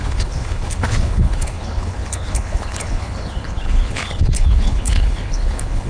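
Outdoor ambience: a steady low rumble like wind on the microphone, with a few short high chirps near the end, like small birds calling, and scattered light clicks.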